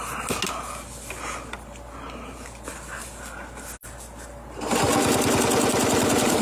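Sewing machine stitching steadily for about two seconds near the end, sewing a straight line of ruler-guided quilting. A couple of sharp clicks come about half a second in.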